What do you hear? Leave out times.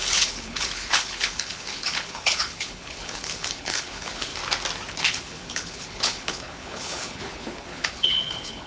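Thin Bible pages being leafed through by hand.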